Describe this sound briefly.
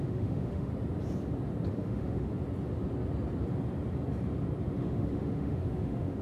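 A long subway escalator running, giving a steady low mechanical rumble with a hum that comes and goes, and a few faint ticks.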